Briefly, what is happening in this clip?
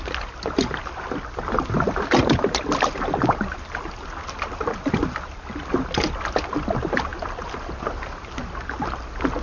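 Harbour ambience: a continuous busy mix of irregular knocks and creaks over a low rumble.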